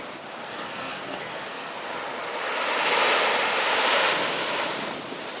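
Small waves breaking on a sandy shore, one surge swelling to its loudest a few seconds in and then washing back, with wind on the microphone.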